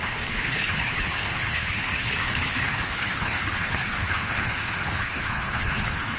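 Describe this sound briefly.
Water pouring steadily over a rock ledge into a pool: a constant splashing hiss.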